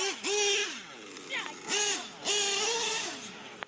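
Modified Picco Boost .28 nitro engine on an EFRA 2041 tuned pipe, in its first tanks of fuel, revving hard several times: a high whine climbs, holds briefly, then falls away as the throttle is let off. A sharp click near the end.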